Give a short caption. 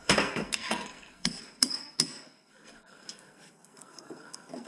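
Hammer blows on a homemade metal extractor tool, driving it through an electric motor stator to cut out the copper windings: sharp metal-on-metal strikes with some scraping.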